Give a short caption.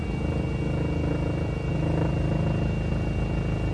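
Eurocopter EC135 twin-turbine helicopter in cruise, heard from inside the cabin: a loud, steady drone of rotor and engines with a high, even whine over it.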